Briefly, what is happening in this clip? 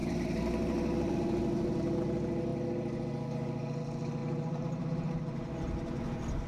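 First-generation Chevrolet Camaro's engine running at low speed as the car drives slowly past.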